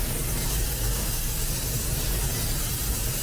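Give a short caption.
Air spray gun hissing steadily as it sprays paint onto a car body panel, over the low rumble of the spray booth's ventilation.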